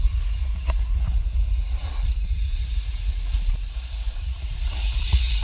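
Wind rumble and rattle on a mountain bike's handlebar-mounted action camera riding a dirt trail, with tyres rolling on dirt and a few sharp knocks as the bike hits bumps, the loudest about five seconds in.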